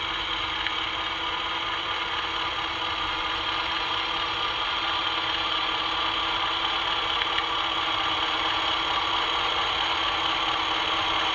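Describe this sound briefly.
Sound-fitted OO-gauge Class 20 model diesel locomotive playing its diesel engine sound through its onboard speaker as it runs, growing a little louder as it draws closer. The sound never cuts out, showing the track has no dead patches.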